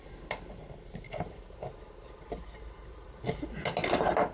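Small metal parts of an opened garage lock clicking and clinking as they are handled and fitted into the steel lock case, with a sharp click about half a second in and a burst of louder clinking and scraping near the end.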